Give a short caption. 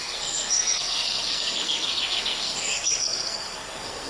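Songbirds singing in the trees.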